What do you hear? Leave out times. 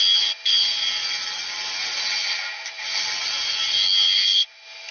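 Wood lathe turning a chestnut plate while a handheld turning tool cuts into the spinning wood, a rough scraping noise of shavings coming off over the steady hum of the lathe.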